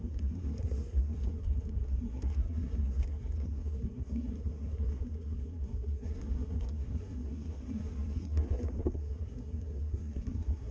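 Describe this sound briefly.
Mountain bike rolling along a gravel forest road, heard from a camera riding on the bike: a steady low rumble of tyres on gravel and the bike's shaking.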